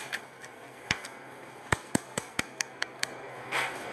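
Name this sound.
clicking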